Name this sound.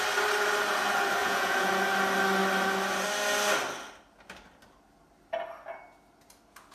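blender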